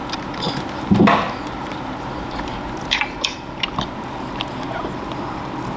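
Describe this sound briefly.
Newborn Boston terrier puppies nursing at their mother: soft wet suckling and smacking noises with scattered small clicks.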